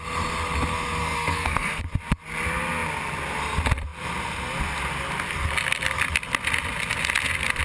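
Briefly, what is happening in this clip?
Racing outboard hydroplane's engine running hard, heard from the cockpit, its pitch rising and falling as the revs change.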